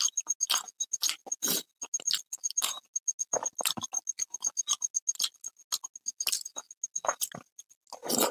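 Close-mic'd sounds of a person eating luchi and curry by hand: chewing and lip smacks mixed with fingers tearing the puffed bread and scooping food from a plate, heard as a run of short, irregular clicks and smacks.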